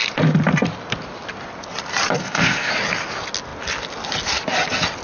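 A large kitchen knife chopping bone-in veal on a wooden cutting board: one sharp, loud chop about two seconds in, with lighter knife knocks around it. A brief low pitched sound comes just after the start.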